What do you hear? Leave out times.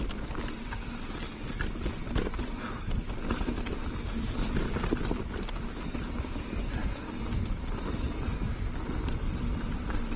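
Mountain bike being ridden fast down a rough trail: wind noise on the microphone, tyres on dirt and rock, and a steady clatter of small knocks and rattles from the bike.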